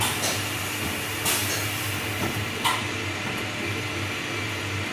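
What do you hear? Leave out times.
Milling machine spindle running steadily with an engraving cutter, a steady whir and hiss as it engraves lettering into a sheet-metal part.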